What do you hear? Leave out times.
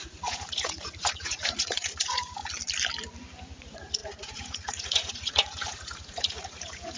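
Sand-cement clumps crunched and crumbled by hand over a steel tub of water: dense gritty crackling.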